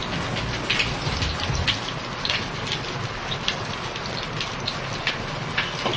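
Whole brinjal stuffed with green chillies sizzling and crackling as it roasts on a hot iron tawa over a gas burner, with scattered sharp pops. Near the end a spoon and spatula scrape on the tawa as the brinjal is turned.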